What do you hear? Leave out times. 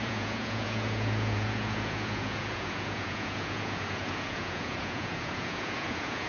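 Steady hiss of rain.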